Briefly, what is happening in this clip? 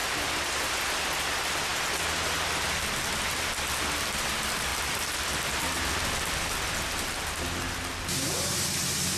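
Steady rain falling, an even hiss of raindrops on the ground.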